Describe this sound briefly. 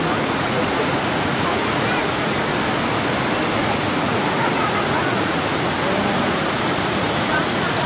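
Steady rushing roar of a waterfall cascading over rocks, with faint voices of people here and there.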